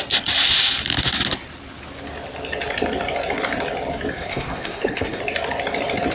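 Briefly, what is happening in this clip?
Syrian hamster's paws tapping quickly and steadily on the cork running surface of a Trixie wooden exercise wheel, which turns almost silently on its ball bearing.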